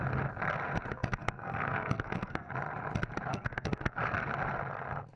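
Pump paintball markers firing and paintballs smacking against inflatable bunkers: many sharp pops, in quick runs about a second in and again around three seconds in, over a continuous loud din.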